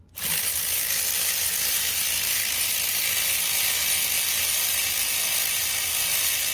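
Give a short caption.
Cordless power ratchet spinning out bolts: two short runs.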